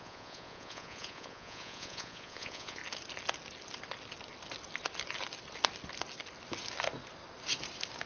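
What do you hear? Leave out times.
A mixing tool stirring bread flour into a wet, eggy dough mix in a glass bowl: irregular clicks and scrapes of the tool against the glass, with soft squelches of the sticky mix.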